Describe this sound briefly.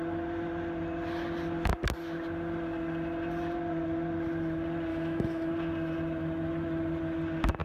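Parasail tow boat's engine running steadily.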